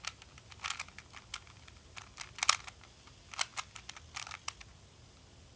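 A 3x3 Rubik's Cube's plastic layers being turned by hand through a solving algorithm, one move after another: a run of short, sharp clicks at uneven spacing, about two a second.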